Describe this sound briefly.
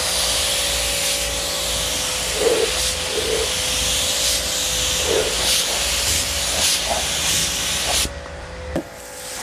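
Gravity-feed paint spray gun spraying a coat of paint onto a car body, a steady hiss of air and atomised paint.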